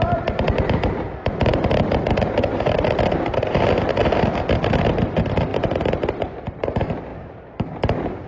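Firecrackers packed in a burning Dussehra effigy going off in a dense, rapid crackle. The crackle thins to scattered single bangs over the last few seconds.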